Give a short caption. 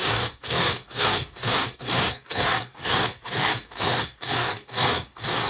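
3D-printed cycloidal-gear robotic actuator with a brushless motor, swinging its aluminium arm rapidly back and forth.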